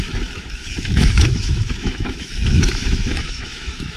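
Mountain bike riding over a rough, rocky trail: tyres rolling over dirt and rock with knocks and rattles from the bike, and heavy low rumbles that swell about a second in and again near three seconds.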